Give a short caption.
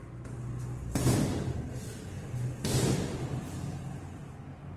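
Boxing-gloved punches landing on a hanging heavy bag.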